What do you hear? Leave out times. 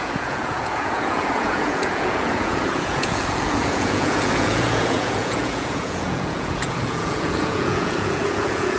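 Street traffic: cars passing and engines running with a steady low rumble, tyres hissing on a wet road.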